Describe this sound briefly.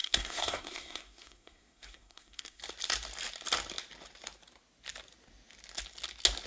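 Panini Status basketball card packs being torn open and handled.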